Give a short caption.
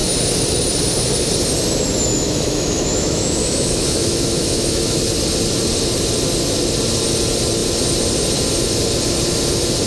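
Turbocharged Sea-Doo RXP-X 300 jet ski, its Rotax three-cylinder engine running hard at speed. The engine note holds steady with a high whine over it.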